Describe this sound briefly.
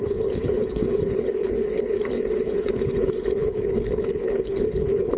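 Road bicycle riding on asphalt at about 20 km/h, heard through an action camera: steady rolling and wind noise with rattling from the bike.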